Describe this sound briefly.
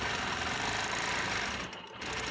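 Longarm quilting machine stitching. It runs steadily.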